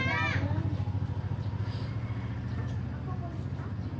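A steady low engine hum, gradually getting quieter, with a child's high-pitched shout about half a second in.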